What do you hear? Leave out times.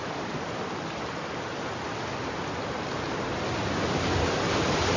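Ocean surf breaking on a beach.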